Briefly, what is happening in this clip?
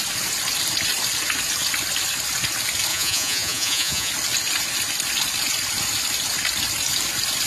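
Thin waterfall trickling and splashing steadily down layered rock ledges onto wet rock, with a constant patter of small drips.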